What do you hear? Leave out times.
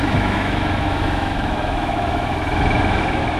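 A motorbike engine running steadily while riding along, with heavy wind rumble on the microphone.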